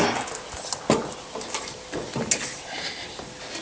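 A few faint knocks and clicks as boots step onto and climb the rungs of an aluminium ladder hooked on a trailer's side wall. The clearest knocks come about a second in and again midway.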